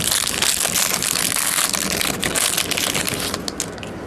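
Foil trading-card pack wrapper being torn open and crinkled by hand. It makes a loud, dense crackling for about three seconds, then eases off to a few light rustles.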